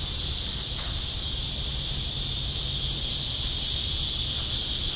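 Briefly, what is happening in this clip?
A dense chorus of insects buzzing in a steady, high-pitched drone, with a faint, even pulsing in its highest notes.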